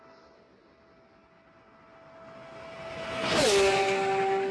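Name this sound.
sports car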